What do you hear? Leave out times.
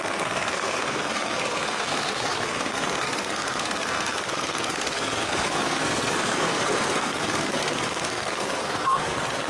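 Engines of wooden fishing boats running steadily under way, with a fast, even pulse.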